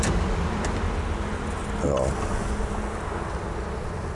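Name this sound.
honeybee colony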